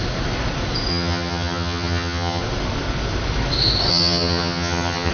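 Sneakers squeaking on a gym floor during basketball play: a short squeak about a second in and a longer run of squeaks near the end, over a steady wash of gym noise.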